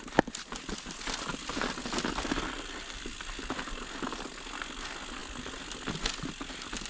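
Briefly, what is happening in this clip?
Mountain bike riding over a rough, rocky trail: tyres rolling on loose rock with frequent sharp clicks and knocks.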